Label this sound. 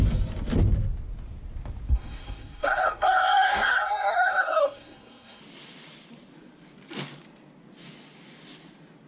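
rooster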